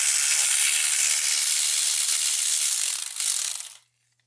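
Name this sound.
power ratchet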